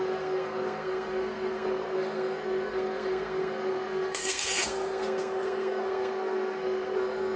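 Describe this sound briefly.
MIG welder arc crackling and sizzling steadily over the machine's hum, as weld is built up on the head of a rusted, seized blade screw to give something to grip.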